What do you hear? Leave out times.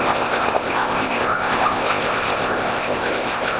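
Steady rush of churning water as a seine net is hauled in and men wade through the shallows inside it.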